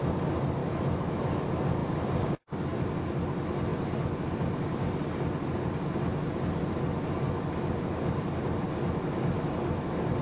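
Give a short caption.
Steady low drone of a ship's diesel engine, with a haze of wind and water noise over it.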